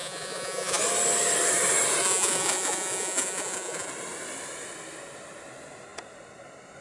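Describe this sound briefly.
Electric ducted fan (FMS 64 mm, 11-blade, brushless motor) of a 3D-printed De Havilland Vampire RC jet, giving a high whine with a whoosh that rises and falls as the model flies past.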